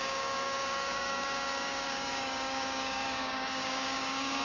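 Electric quadcopter's motors and propellers hovering: a steady, many-toned buzzing whine whose pitch holds level. The battery is down to about 3.6 volts a cell, so it needs more throttle to hover.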